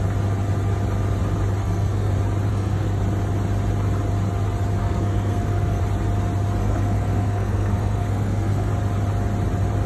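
Motorboat engine running steadily underway, a constant low drone.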